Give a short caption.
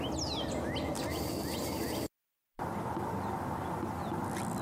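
Wild birds calling outdoors: many short, quick chirps over a steady low background rumble.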